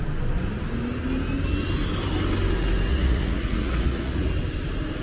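Single-decker bus driving past close by and pulling away, a steady low rumble with a faint high whine over it, among other street traffic.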